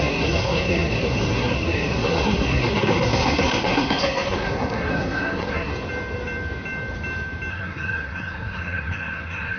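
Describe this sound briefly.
A double-stack intermodal freight train rumbles and rattles past a grade crossing, with the crossing bell ringing.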